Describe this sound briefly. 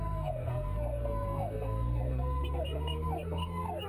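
Fire engine siren yelping in a fast, repeating rise and fall.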